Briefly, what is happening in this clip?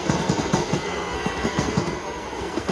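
GWR Class 387 electric multiple unit on the adjacent line, its traction motors whining and rising steadily in pitch as it picks up speed.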